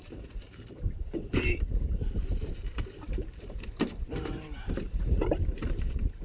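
Wind rumbling on the microphone aboard an open fishing boat, with several sharp knocks as yellowtail snapper are dropped into the boat's fish box.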